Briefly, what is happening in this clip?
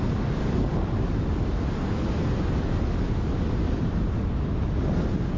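Steady road noise from a car driving at speed on a country road: tyres rolling on tarmac and a low rush of wind buffeting the microphone.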